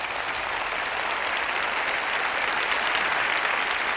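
Audience applause that swells over the first second or two and then holds steady.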